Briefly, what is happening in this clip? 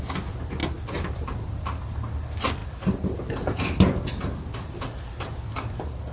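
Backyard hens pecking and scratching at wood-shaving litter: a scatter of small, sharp clicks, with an occasional soft, low murmur from the hens.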